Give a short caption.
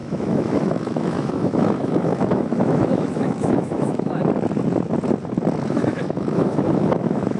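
Loud, steady driving noise of a car moving at speed, engine and road noise running unbroken.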